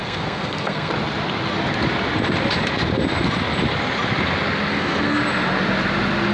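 Steady street traffic noise, with two sharp clicks about a second in and a vehicle's engine hum coming in over it after about five seconds.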